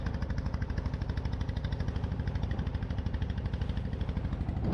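Boat engine running steadily with a rapid, even knocking beat.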